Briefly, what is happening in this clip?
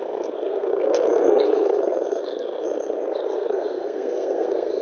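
Breeding chorus of many male European common frogs (Rana temporaria) calling at once: a continuous deep grumbling made through their vocal sacs, the males' mating call.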